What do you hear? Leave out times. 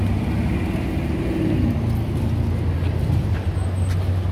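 A motor vehicle's engine running steadily, a low hum with some faint street noise above it.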